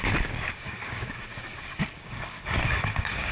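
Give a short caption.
River water rushing and splashing close to the microphone during a motorcycle river crossing.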